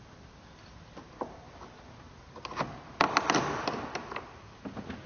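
Plastic trim removal tools prying a plastic push clip out of a car's grille panel. A single click comes first, then a burst of sharp plastic clicks and scraping about two and a half seconds in, and a few more clicks near the end.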